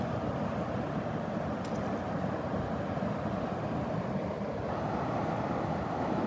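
Creek water rushing over a rocky riffle: a steady, even rushing.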